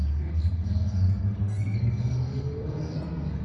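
Small birds chirping over a steady low rumble, with one short falling chirp about one and a half seconds in.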